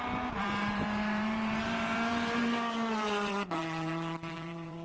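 Rally car engine held at high revs as the car speeds past, its pitch sagging slightly. About three and a half seconds in the sound breaks off abruptly into a lower, steady engine note that slowly fades.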